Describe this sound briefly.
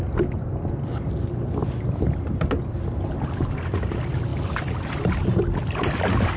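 Water sloshing against a kayak hull with wind on the microphone and scattered small clicks and knocks as a hooked king mackerel is reeled in on a spinning rod.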